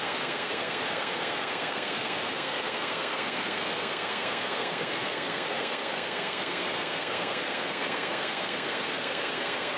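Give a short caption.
Waterfall pouring onto rocks: a steady rush of splashing water.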